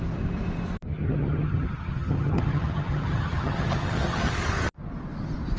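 Street traffic and wind rushing over the microphone while cycling through city streets, a steady rumble that breaks off abruptly twice, about a half and four and a half seconds in.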